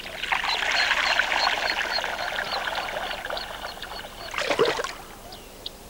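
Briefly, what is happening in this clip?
Water splashing as a waterbird bathes at the surface.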